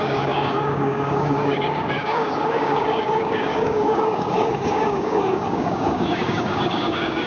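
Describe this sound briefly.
Turbine engine of an Unlimited hydroplane running at speed on the water, a steady whine that wavers slightly in pitch.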